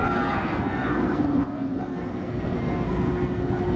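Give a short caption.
Bolliger & Mabillard steel hyper coaster train running along the track with a steady rumble and a held tone, mixed with people's voices and shouts.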